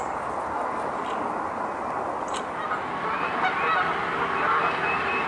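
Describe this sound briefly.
Birds calling over a steady background.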